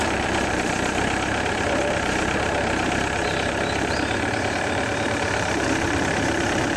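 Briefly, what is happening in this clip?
Yanmar B7 mini excavator's diesel engine running steadily under working load, with a steady higher whine over it, while its bucket and hydraulic thumb dig out a tree stump and its roots.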